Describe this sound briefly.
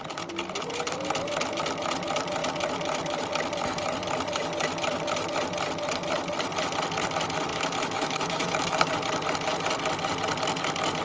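Bernina sewing machine stitching at speed for free-motion quilting, feed dogs down.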